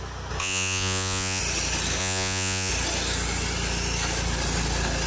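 Pressure washer's engine running steadily, then about half a second in the spray gun is opened and the loud, steady hiss of the jet takes over, spraying the downstreamed sodium hypochlorite mix up the house front.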